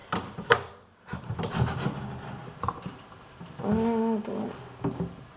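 Handling noise of a glass terrarium's clamp lamp and screen top: a sharp click about half a second in, then irregular knocks and rattles.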